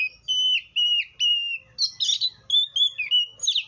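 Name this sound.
magpie-robin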